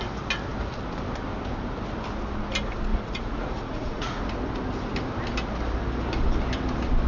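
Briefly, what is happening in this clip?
Metal spatulas clicking and tapping against a flat steel griddle while turning and pressing sorghum pancakes: a dozen or so sharp, irregular clicks over a steady low background hum.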